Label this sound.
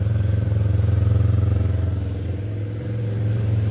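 engine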